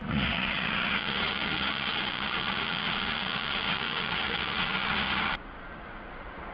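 Bathtub mixer tap turned on, water running from the spout into the tub with a steady rushing hiss and a low pipe hum, then shut off abruptly about five and a half seconds in.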